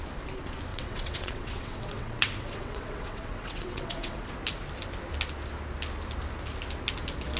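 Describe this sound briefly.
Steady rain falling, with scattered individual raindrops ticking close by.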